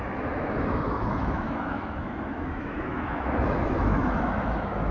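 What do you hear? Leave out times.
Road traffic: several cars pass one after another, each swelling and fading as it goes by.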